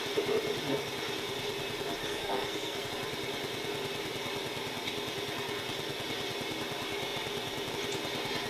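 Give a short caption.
Steady low background hum and noise.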